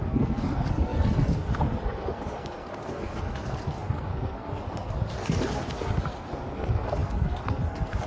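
Double-bladed kayak paddle dipping into and pulling through the water in alternating strokes beside an inflatable drop-stitch kayak, with splashing and water lapping along the hull.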